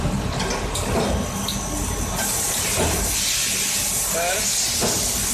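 SPU 20 CNC lathe running with a steady low hum; about two and a half seconds in, a loud, even spraying hiss starts inside the machine and holds steady.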